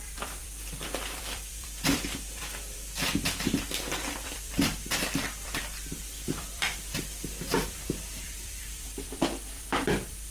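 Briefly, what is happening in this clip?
Plastic grocery packets rustling and crinkling as they are handled and packed into a large stainless steel drum, with scattered taps and knocks throughout.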